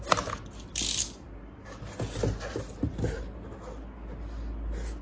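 Utility knife slicing through corrugated cardboard: a short scraping cut about a second in, then a few soft knocks as the cut box is handled.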